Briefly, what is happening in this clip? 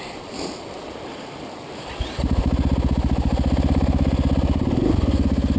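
Dirt bike engine running at low revs with short blips of throttle while crawling over creek rocks.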